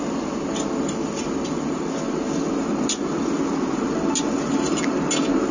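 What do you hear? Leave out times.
Charcoal forge fire burning hard under forced air from an electric blower: a steady rushing roar.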